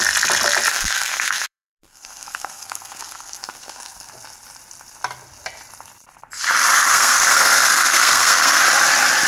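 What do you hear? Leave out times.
Small shallots frying in hot oil in a small tempering pan, with a steady sizzle.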